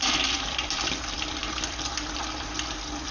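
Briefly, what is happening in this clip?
Water trickling faintly.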